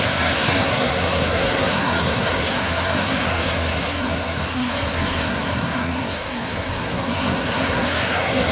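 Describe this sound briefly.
Twin turboprop engines of an ATR 42-500 (Pratt & Whitney Canada PW127-series driving six-blade propellers) running steadily as the aircraft moves along the runway, a low propeller drone over a broad rushing noise.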